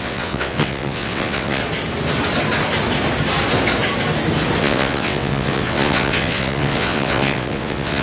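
Processing-line conveyor belts and machinery running with a steady, dense rattle and clatter.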